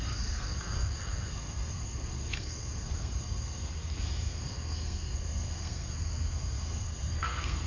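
Forest insects trilling in a steady, high-pitched chorus over a low steady rumble. Near the end comes a quick run of sharper, noisier sounds.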